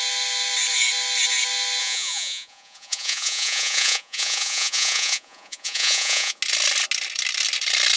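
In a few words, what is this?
belt grinder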